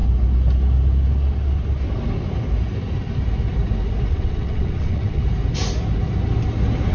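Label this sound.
semi truck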